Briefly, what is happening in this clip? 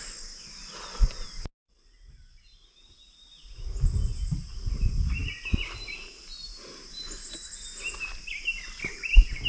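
Insects droning steadily in a high, even band, with scattered higher chirps.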